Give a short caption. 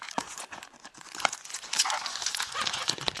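Plastic shrink-wrap being torn and peeled off a CD jewel case.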